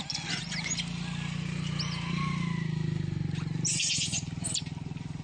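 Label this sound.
monkey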